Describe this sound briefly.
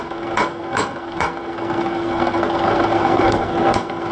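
Hand hammer striking a red-hot iron bar on an anvil in a long series of sharp, ringing blows, some single and some in quick pairs and runs. A steady hum runs underneath.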